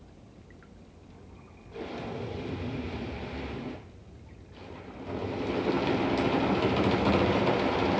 Gamle Oslo, Oslo, Norway - Oslo Hydro
Underwater recording of a tourist boat pottering about the bay, opposite the Opera. Aquarian Audio / Tascam DR40